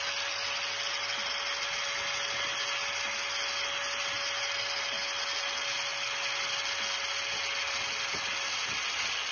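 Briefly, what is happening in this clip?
Angle grinder with a thin cutting disc cutting through the cast metal frame of a refrigerator compressor: a loud, steady high grinding hiss over the motor's whine, which sinks slightly in pitch as the disc bears into the metal.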